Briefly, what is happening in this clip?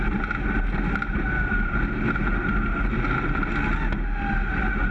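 Dirt-track race car engine running hard, heard from inside the cockpit, with its pitch swinging up and down a little as the driver works the throttle.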